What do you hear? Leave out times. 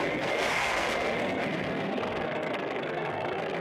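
Kawasaki H2A 750SS Mach IV's two-stroke triple running loud and steady.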